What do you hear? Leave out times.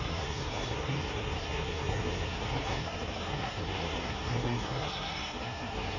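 Chevalier SMART Series grinder convex-grinding a brake component under flood coolant: a steady machine hum under an even hiss from the wheel and coolant spray.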